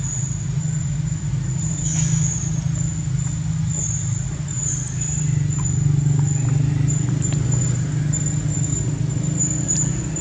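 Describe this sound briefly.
Steady outdoor ambience: a constant low hum under a continuous high-pitched insect drone, with a few faint clicks.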